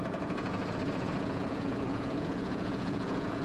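Roller coaster train moving slowly along its track: a steady mechanical rumble with a low hum.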